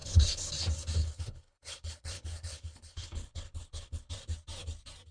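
Sharpening stone rubbed in quick back-and-forth strokes along the edge of a steel Bowie knife blade held in a guided sharpening clamp. There is a short pause one and a half seconds in, and the strokes stop shortly before the end.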